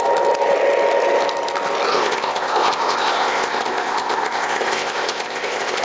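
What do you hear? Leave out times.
Lionel O-gauge passenger train rolling on FasTrack plastic-roadbed track: a continuous rattling clatter of wheels over the rails with quick clicks, joined by a steady hum.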